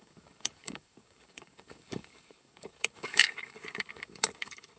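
Hobby nippers snipping plastic armor parts off a model-kit runner: a few sharp clicks at irregular intervals, with light plastic rattling between them.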